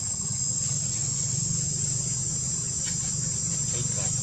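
Steady high-pitched chorus of insects in forest undergrowth, with a low hum underneath.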